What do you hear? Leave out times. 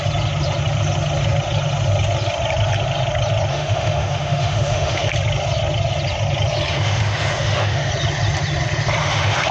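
A steady low drone like a distant engine, over light water sloshing from a man wading and groping by hand in a shallow muddy canal.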